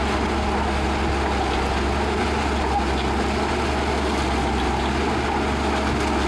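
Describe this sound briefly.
Shantui DH17 crawler bulldozer's diesel engine running steadily under load while it pushes a pile of sand.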